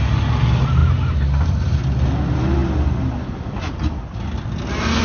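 Classic cars cruising slowly past, their engines running with a low, steady rumble that fades over the second half. A brief hiss comes about four and a half seconds in.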